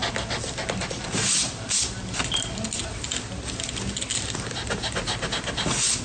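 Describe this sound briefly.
Mechanical pencil drawing on sketchbook paper: short scratchy strokes.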